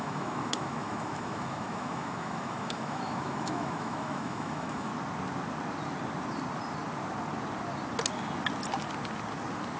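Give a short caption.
Water sloshing and washing in a blue plastic gold pan as it is swirled, carrying fine gravel down over the pan's finer riffles. A few sharp clicks of small stones against the plastic are heard through it.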